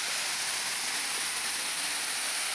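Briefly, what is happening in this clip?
Waterfall: water falling down a steep mossy rock face, a steady rushing hiss that grows slowly louder.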